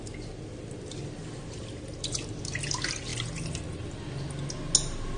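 Water sloshing and dripping as a hand stirs soaked kodo millet and moong dal in a pressure-cooker pot, with a sharp click about five seconds in.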